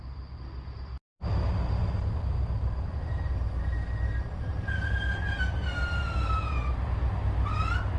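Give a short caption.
Local diesel railcar running along the line, heard from inside the carriage: a steady low rumble of engine and wheels on rail.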